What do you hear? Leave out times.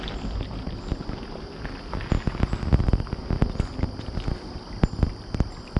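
Footsteps of a person walking over the dirt, twigs and gravel of a creek bank: irregular steps and small crackles throughout.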